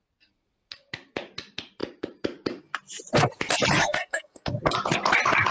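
Applause over a video call. After a second of silence, one person claps steadily about four times a second, and from about three seconds in more people join and the clapping becomes dense.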